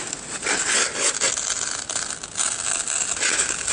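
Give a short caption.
Tin-cure silicone rubber mold being peeled off sealed foam: a faint crackly tearing sound with scattered sharp ticks as the rubber lets go of the surface.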